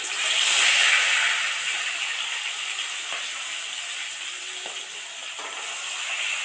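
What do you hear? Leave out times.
Masala-coated surmai fish pieces sizzling in hot oil in a steel kadai.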